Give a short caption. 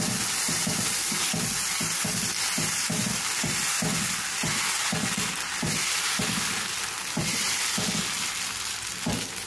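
Dosa batter sizzling on a hot Meyer cast-iron tawa while the back of a ladle spreads it in circles.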